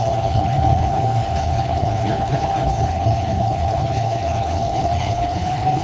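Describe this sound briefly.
Locomotive horn held in one long steady blast, two close notes sounding together, heard from inside a passenger coach over the low rumble of the moving train.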